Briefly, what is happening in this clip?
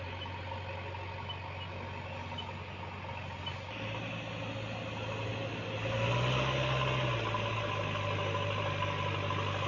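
Heavy diesel engines of a JCB 3DX backhoe loader and an Eicher tipper truck working, the revs rising and falling several times under load.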